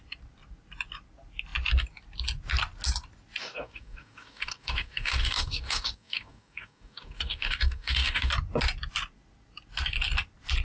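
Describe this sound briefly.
Typing on a computer keyboard: quick runs of keystrokes separated by short pauses.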